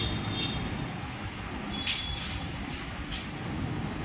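A steady low rumble, with four or five short high hisses about halfway through.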